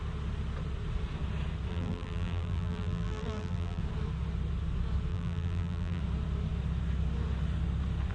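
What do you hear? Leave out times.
Honeybees from a swarm buzzing around the hive, over a pickup truck's engine running as the truck reverses closer, the hum growing louder as it nears. A few short knocks.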